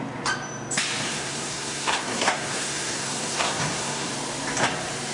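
Agma VMC-84 vertical machining center's side-mount tool changer cycling over the machine's steady hum: a series of mechanical clicks and clunks as the arm swings in to the spindle. A steady hiss starts about half a second in and runs on under the clicks.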